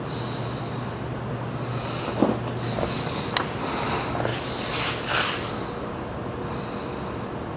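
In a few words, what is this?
breathing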